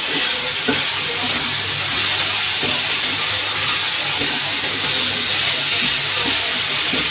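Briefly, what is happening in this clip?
Grated papaya sizzling as it fries in hot desi ghee in a kadhai, stirred with a wooden spatula.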